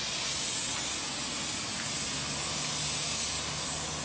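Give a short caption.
Steady outdoor background noise: an even hiss with a faint low hum under it.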